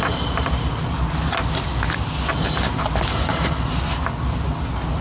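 Baseball trading cards being handled and flipped through: a scatter of light clicks and taps over a low steady hum.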